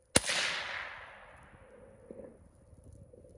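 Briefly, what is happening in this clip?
Rifle being fired.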